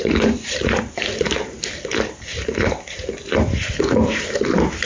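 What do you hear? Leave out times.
English cream golden retriever licking and grooming its paw.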